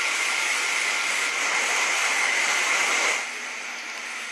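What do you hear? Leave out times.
A jet of air blowing onto a phone circuit board.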